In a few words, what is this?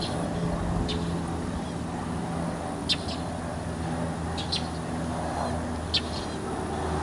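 light airplane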